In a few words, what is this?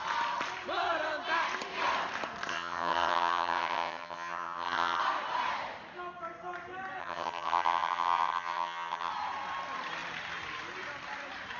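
crowd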